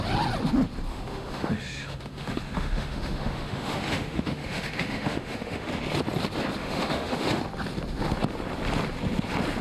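The canvas storage bag of a tent-Mark Circus TC polycotton tent and the tent fabric rustle and scrape as the bag is unbuckled and unzipped and the tent is dragged out. It is a dense, continuous run of crinkly handling noises.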